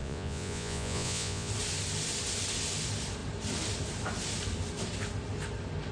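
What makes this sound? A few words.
noodle slurping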